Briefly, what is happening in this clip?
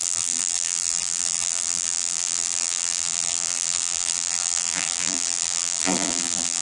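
Chopped onion and green chillies sizzling in hot oil in a non-stick kadhai.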